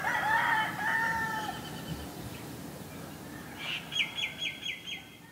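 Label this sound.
rooster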